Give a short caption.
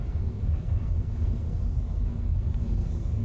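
Steady low rumble of a car's engine and tyres at low speed, heard from inside the cabin.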